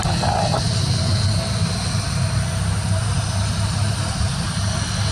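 Twin Pratt & Whitney PW127 turboprops and six-bladed propellers of an ATR 72-600 droning low and steady as the aircraft climbs away, slowly fading.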